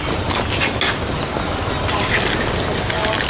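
Pot of soup simmering, with a few soft plops and clicks as pieces are dropped into it and a metal ladle goes in near the end.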